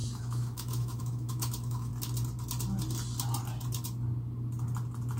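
Fast typing on a computer keyboard: a dense, irregular run of key clicks with a brief pause about four seconds in, over a steady low hum.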